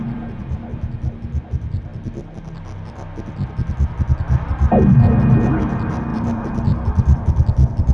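Background soundtrack of a low humming, throbbing drone with fast low pulses. About four and a half seconds in, a sudden hit sounds, falling in pitch, over a held low note.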